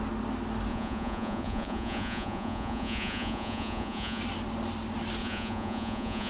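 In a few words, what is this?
cat brushing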